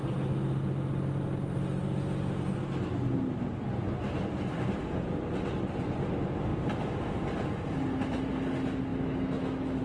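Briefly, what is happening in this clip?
Running sound of a KiHa 127 diesel railcar: a steady rumble of wheels on rail, with the hum and high whine of the drive underneath.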